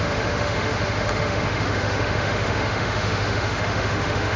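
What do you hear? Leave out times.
Construction plant engines running steadily, a continuous even hum with no change in pace.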